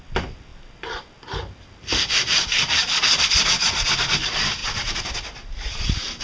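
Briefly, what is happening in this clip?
Hand sanding of a boat hull's surface to prepare it for paint.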